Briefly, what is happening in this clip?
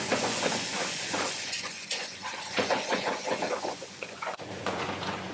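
Spaghetti frying in tomato sauce in a hot pan, with a steady sizzle and irregular crackles and pops as the sauce dries out and the pasta crisps on the bottom.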